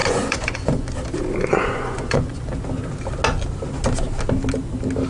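Small clicks and taps of plastic scale-figure parts being handled and pressed together as the figure is fitted onto its base, a few sharper clicks spread through.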